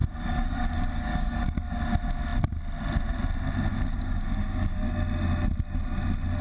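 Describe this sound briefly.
BMW K75 motorcycle's three-cylinder engine running steadily under way, mixed with wind and road noise, heard from a camera on the windshield.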